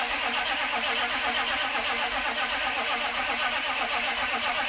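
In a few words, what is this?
diesel engine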